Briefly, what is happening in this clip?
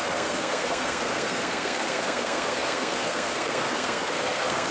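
Steady rushing of running water, like a stream.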